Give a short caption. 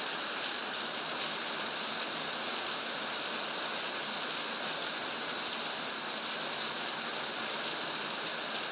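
Heavy tropical downpour: rain hammering onto paving and puddles, a dense, steady hiss that never lets up.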